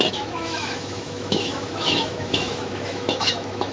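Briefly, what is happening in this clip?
Metal wok ladle scraping and clanking against a hot wok as stir-fried noodles are scraped out onto a plate, with some sizzling.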